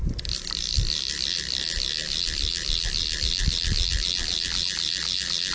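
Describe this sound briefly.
Fishing reel being cranked as a hooked fish is reeled in.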